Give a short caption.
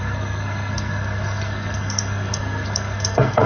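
Cooking oil poured into an empty aluminium karahi, a soft trickle over a steady low hum, with faint scattered ticks.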